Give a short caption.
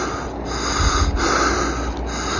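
A hiker panting heavily and steadily, out of breath from a steep uphill climb, each breath a swell of hiss close to the microphone.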